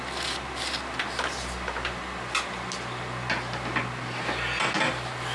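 Light clicks and knocks of a PVC pipe being handled, with the loudest knocks about four and a half seconds in and again near the end, over a steady low hum.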